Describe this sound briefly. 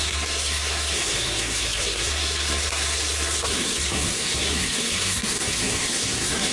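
Chicken pieces sizzling in hot oil in a non-stick frying pan while a wooden spatula turns and scrapes them so they brown.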